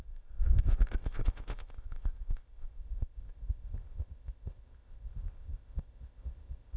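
A Bernese mountain dog paddling through lake water, heard through a GoPro's waterproof housing on her back: water sloshing against the housing with irregular muffled low thumps, and a quick run of splashes about a second in.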